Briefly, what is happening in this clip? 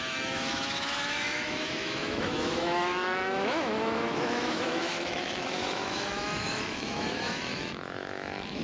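A pack of racing motorcycles accelerating away together, many engines revving at once. Their overlapping pitches climb again and again as the bikes shift up, and later settle into a steadier engine note.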